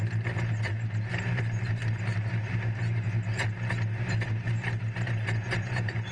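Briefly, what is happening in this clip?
Off-road race vehicle's engine running under load, heard from inside the roll-caged cab, its note dropping and rising several times as speed changes. Frequent short rattles and knocks from the vehicle jolting over rough ground.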